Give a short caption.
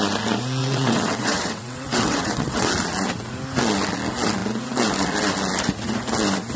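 Battery-powered string trimmer (whipper snipper) cutting long grass, its buzzing motor dipping and rising in pitch over and over as the line meets the grass.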